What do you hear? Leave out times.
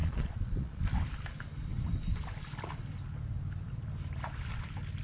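Shallow water splashing and sloshing.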